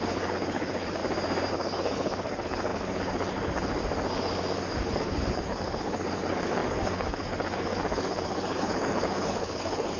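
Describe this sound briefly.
Sikorsky S-58T helicopter hovering close overhead, its rotor and turbine engines running steadily, with a steady high whine over the rotor noise.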